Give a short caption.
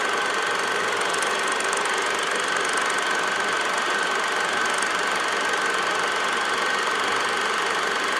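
Film projector running.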